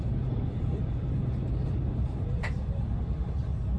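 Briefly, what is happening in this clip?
Steady low rumble of an E353-series limited express train running, heard from inside the passenger car.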